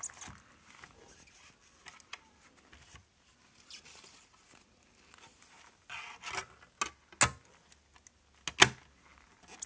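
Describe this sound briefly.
Handling noise of a plastic portable CD player in gloved hands: scattered light plastic clicks, knocks and glove rustling.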